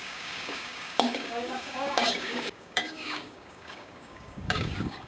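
A metal spatula stirring and scraping pieces of duck in spice paste around a large metal wok, with several sharp clanks of the spatula on the pan over a sizzling hiss. The hiss drops away sharply about halfway through.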